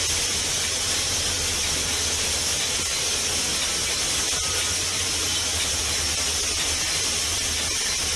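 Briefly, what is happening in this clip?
Steady loud rushing noise with a low engine rumble underneath, picked up by a camera on the front of a moving locomotive: wind on the microphone over the locomotive's engine and running noise.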